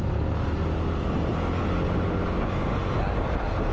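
Yamaha motor scooter accelerating from about 20 to 40 km/h: its engine running steadily under a heavy rumble of wind and road noise, picked up by a handlebar-mounted action camera.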